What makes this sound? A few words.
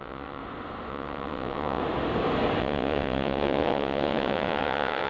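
freight train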